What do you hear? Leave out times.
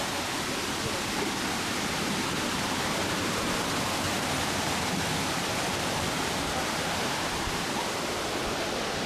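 A mountain stream rushing and splashing over rocks in a steady wash of water noise.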